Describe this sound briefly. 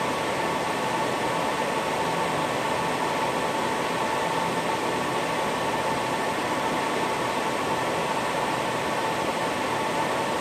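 EMC Isilon storage node booting up, its cooling fans running steadily: a rush of air with a steady high whine on top.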